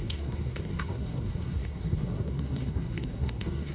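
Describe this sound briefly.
Crackling wood fire: irregular sharp pops and snaps over a steady low rumble.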